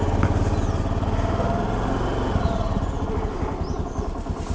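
Honda Navi's single-cylinder four-stroke engine idling steadily, freshly kick-started after about a year in storage with a flat battery, and left running to recharge it.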